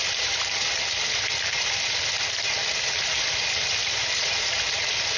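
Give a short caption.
Heavy rain falling steadily, a constant wash of water noise with scattered drop ticks.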